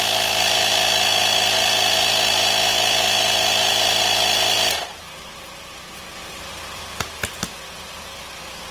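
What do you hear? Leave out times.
AstroAI A220B 12 V portable air compressor running steadily while inflating a soccer ball.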